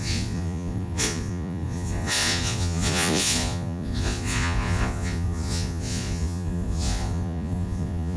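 A homemade Rube Goldberg hamster treat feeder running: a light tap, then a sharp knock about two seconds in, the loudest, and a short rattle about a second later as its ball and parts strike and drop. After that only faint room tone.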